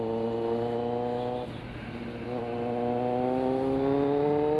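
Kawasaki Z900's 948 cc inline-four running under way. A little under two seconds in the engine note drops off briefly, as at an upshift, then comes back lower and climbs steadily as the bike accelerates.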